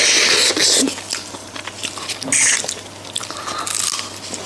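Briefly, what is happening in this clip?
Close-miked eating of a braised duck head: irregular bites, crunches and wet mouth sounds as the meat is pulled off the bones with gloved hands and chewed.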